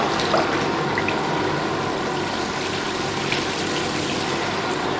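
Whey and curd grains sloshing and trickling in a cheese vat as the curd is stirred and a scoop is dipped into it.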